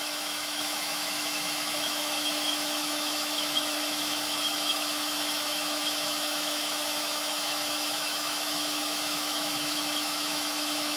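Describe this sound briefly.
CNC wood router spindle running with a steady hum while its bit cuts into a wooden board, over a hiss of cutting.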